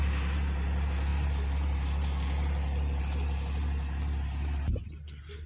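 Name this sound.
engine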